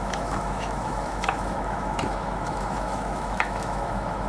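Pork belly sizzling on a WMF grill plate: a steady frying hiss with occasional sharp pops.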